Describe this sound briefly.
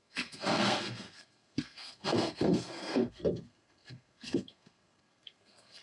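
Sawn pine boards being shifted and set down on a timber floor frame.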